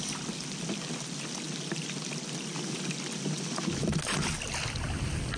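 Rain falling steadily on the water around a kayak, then a short splash about three and a half seconds in as a snook is let go over the side.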